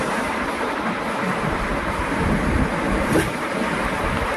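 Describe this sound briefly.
Steady low rushing background noise.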